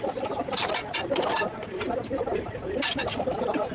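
Mason's steel trowel scraping and tapping on bricks and wet mortar while a brick wall is laid: a few sharp strokes about a second in, a cluster around a second and a half, and another near three seconds, over a steady, busy background.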